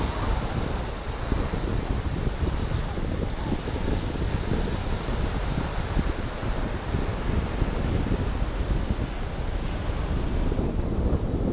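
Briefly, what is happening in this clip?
Wind buffeting the microphone with a loud, fluttering rumble over the steady wash of surf on a sandy beach.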